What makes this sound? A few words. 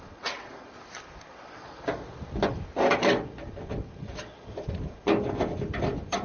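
toolbox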